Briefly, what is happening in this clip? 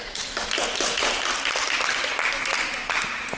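A gymnast's dismount from a horizontal bar.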